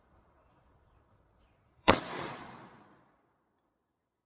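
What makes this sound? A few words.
rifle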